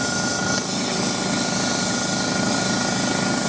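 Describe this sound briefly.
Sandblaster nozzle blasting with compressed air, a steady loud hiss of air and abrasive.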